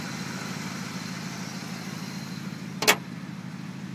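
Supercharged 5.4 L V8 of a 2001 Ford SVT Lightning pickup idling steadily. About three seconds in, the truck's hood slams shut with one sharp bang.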